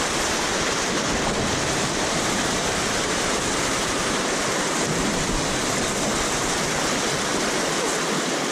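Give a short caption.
Whitewater rapid rushing steadily and loudly, heard close up from a packraft running down through it.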